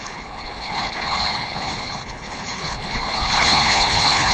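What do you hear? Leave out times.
Bicycle riding noise on an off-road track.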